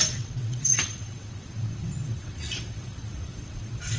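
Clothes hangers clicking and scraping on a clothing rack as a jacket is hung up and the next garment taken, with fabric rustling: three short bursts, the second and third with a brief metallic ring.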